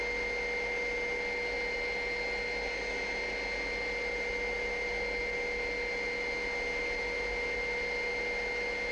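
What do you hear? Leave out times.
Helicopter in level flight: a steady drone with several constant, unchanging tones that holds the same level throughout.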